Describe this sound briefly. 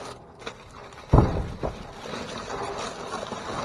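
Plastic bags and packaging rustling and crinkling as a gloved hand rummages through discarded produce.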